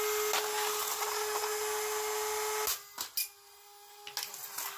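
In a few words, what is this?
hand mixer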